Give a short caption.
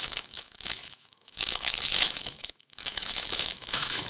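Foil wrapper of a 2022 Chronicles baseball card pack being torn open and crinkled in the hands, in three bursts of crinkling.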